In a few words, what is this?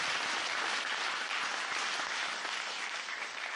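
audience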